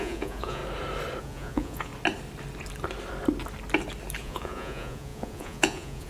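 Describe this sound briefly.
Wooden chopsticks clicking and scraping against a ceramic plate while picking up the last fried instant noodles: scattered sharp taps.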